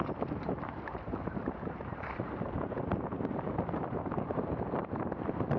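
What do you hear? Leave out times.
Car driving along a dusty, unpaved gravel lane: a steady rumble of tyres on the loose surface with wind buffeting the microphone outside the car, and many small clicks of stones.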